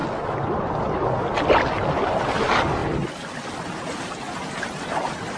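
Rushing river water, a steady wash that turns quieter and thinner about three seconds in.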